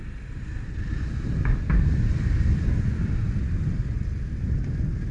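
A motorcycle riding at low speed: a low, blustery rumble of engine and wind on an action camera's built-in microphone, getting a little louder about one and a half seconds in. Two short ticks come close together about one and a half seconds in.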